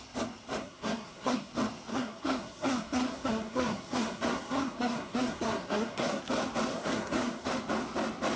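Saddle-tank steam locomotive working hard as it pulls a train of goods wagons away, its exhaust chuffing in sharp, even beats about three a second that start suddenly at the beginning.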